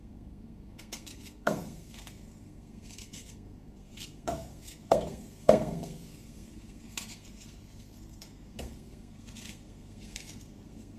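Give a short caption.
A wooden spoon stirring and scraping in a nonstick pot.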